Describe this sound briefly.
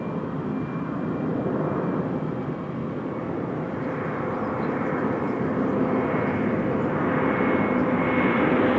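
Bombardier Global 6000 business jet's twin Rolls-Royce BR710 turbofans on approach, the jet noise growing steadily louder as it nears, with a steady engine whine through it.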